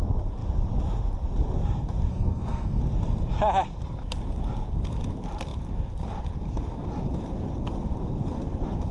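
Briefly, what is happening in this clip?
Inline skate wheels rolling on asphalt under steady rumbling wind buffeting on the microphone, from a strong headwind.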